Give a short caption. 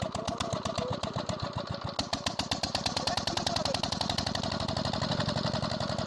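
KAM 16 hp single-cylinder diesel 'Peter' engine running steadily just after starting, an even, rapid chugging of firing strokes. It is still blowing heavy exhaust smoke.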